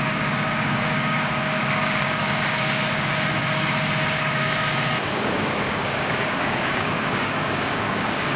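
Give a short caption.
Burlington Northern diesel freight locomotives running as they pass, a steady engine drone. The sound changes abruptly several times.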